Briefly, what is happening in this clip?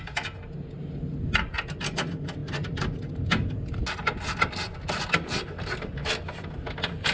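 Metal clicks and scrapes as a blower motor is seated on its steel mounting plate in a rooftop HVAC unit.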